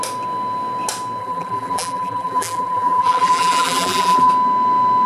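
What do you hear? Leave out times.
Steady 1 kHz test tone from the Kenwood TM-241E transceiver's speaker, demodulated from an FM signal-generator carrier during a receive-sensitivity check, over a background of hiss.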